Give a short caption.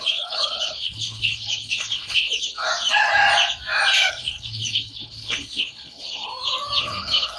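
Chickens in the background: roosters crowing and hens clucking, over a continuous high-pitched chirping.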